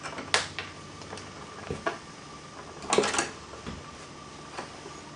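A T-stripper and stripped copper wire handled by hand while hooks are bent in the wire ends: a few short, sharp clicks of the tool's metal jaws and the wire, with a quick cluster of them in the middle.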